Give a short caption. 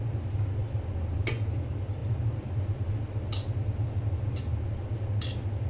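Hands kneading a crumbly paneer and potato mixture in a steel pot.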